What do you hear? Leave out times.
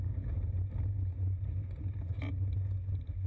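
Loud, steady low rumble of wind and road vibration on a seat-post-mounted GoPro Hero 2 as the bicycle rides through city traffic, with a few sharp knocks from bumps in the road.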